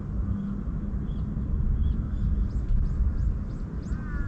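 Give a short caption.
Dawn birdsong over a low steady city hum.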